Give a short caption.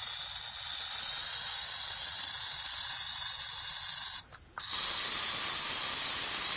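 Aerosol can of Black Flag insecticide spraying in two long bursts.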